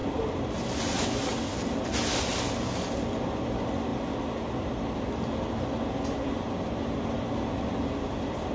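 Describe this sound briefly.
A steady low machine hum over a low rumble.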